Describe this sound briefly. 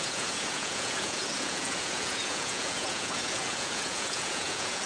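Steady rain falling on leaves and surfaces: an even hiss with scattered drop ticks and a few louder single drips now and then.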